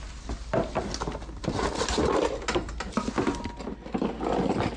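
Household items being rummaged through and shifted by hand, with repeated clatter, knocks and thuds of objects against one another, busiest about two seconds in.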